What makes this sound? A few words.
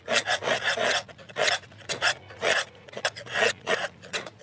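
knife sharpening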